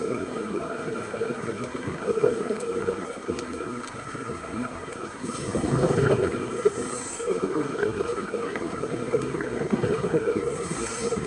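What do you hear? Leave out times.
Scuba regulator breathing heard underwater.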